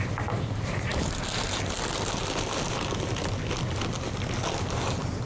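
Plastic tortilla package crinkling and rustling as a large flour tortilla is pulled out of it, with a few light knocks.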